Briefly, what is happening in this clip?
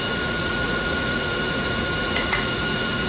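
Table saw running steadily.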